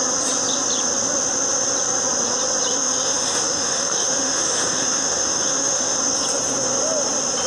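Many honey bees and native bees buzzing as they work the blossoms of a flowering pitanga (Surinam cherry) tree, a steady hum with a steady high-pitched tone above it.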